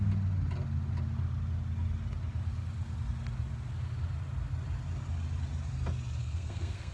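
Steady low engine hum, like a vehicle idling, with a couple of faint clicks of a screwdriver against sheet metal.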